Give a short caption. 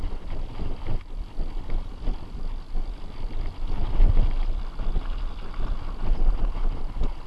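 Wind buffeting an action camera's microphone as a mountain bike rides along a rough dirt singletrack. Knocks and rattles come through from the bike jolting over the bumpy trail.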